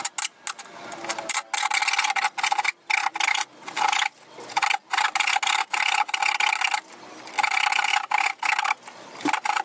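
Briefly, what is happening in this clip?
A hand blade scraping and cutting through a refrigerator's high-impact polystyrene (HIPS) inner liner in repeated, uneven strokes as it works around the edge of a round hole.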